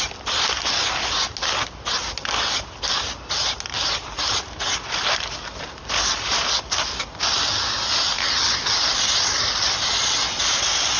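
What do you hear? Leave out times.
Aerosol spray-paint can spraying: a run of short bursts.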